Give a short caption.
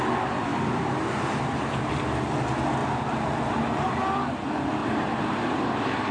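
Several BriSCA F1 stock cars racing at once, their V8 engines running hard together in a loud, steady blend, with overlapping engine pitches shifting up and down as the cars pass.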